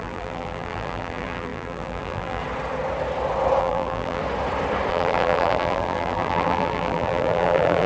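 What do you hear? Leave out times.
A diesel-hauled passenger train running by: engine and wheels on the rails.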